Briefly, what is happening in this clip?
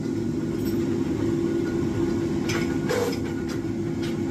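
Belt-driven flywheel power press running in a forging shop: a steady mechanical drone.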